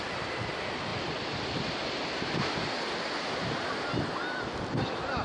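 North Sea surf washing over shallow water: a steady rush of small breaking waves. Two short low thumps, about two seconds in and again about four and a half seconds in, stand out above the surf.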